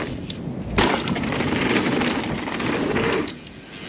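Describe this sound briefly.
Mountain bike rolling down a dirt and rock trail.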